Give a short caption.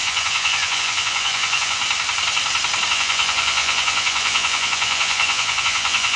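Rice threshing machine running steadily under load, driven by its small single-cylinder diesel engine, with a constant rushing hiss from the threshing drum over the engine.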